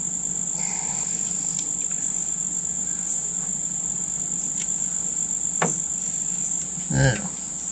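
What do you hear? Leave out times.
Steady, high-pitched insect buzz, one unbroken tone.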